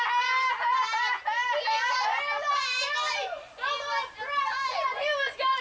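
A child talking continuously in a high-pitched voice, with a brief pause about three and a half seconds in.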